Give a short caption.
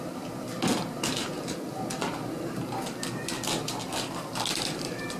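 Ragdoll kittens scampering and pouncing on a rug after a wand toy: irregular light taps and clicks of paws, claws and toy.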